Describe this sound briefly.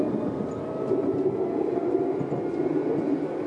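Tram heard from its driver's cab as it pulls away and gathers speed: the electric traction drive's whine rises slowly in pitch over the steady rumble of the wheels on the rails.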